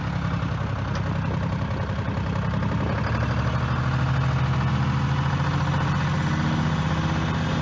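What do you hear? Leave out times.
Detroit Diesel 3-53 three-cylinder two-stroke diesel engine of a Michigan Clark BL700 backhoe loader running steadily.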